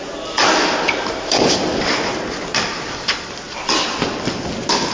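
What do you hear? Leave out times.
Tennis rally on an indoor court.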